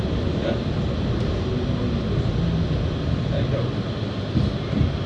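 NYC subway car rolling and slowing into a station: a steady low rumble of steel wheels on the rails, with a faint low whine in the middle and a few light knocks.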